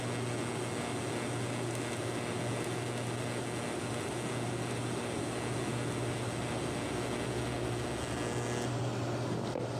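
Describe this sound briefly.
TIG welder at work on a big-block Chevy roller camshaft, building up a damaged lobe edge.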